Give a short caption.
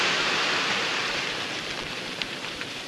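Blasted rock and debris raining down after a rock blast.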